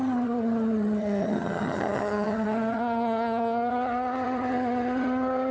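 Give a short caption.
Fiat 127 race cars' four-cylinder engines at full throttle, the revs climbing and dropping again and again with gear changes.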